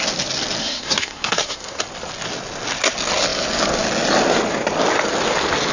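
Skateboard wheels rolling on rough asphalt, with several sharp clacks of the board scattered through, the loudest near the end.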